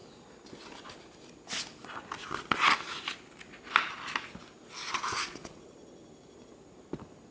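Pages of a softcover book being flipped by hand: several bursts of papery rustling over a few seconds, with a few light knocks.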